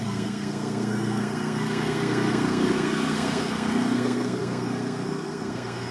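A motor vehicle's engine running as it passes by, growing louder to a peak about halfway through and then fading away.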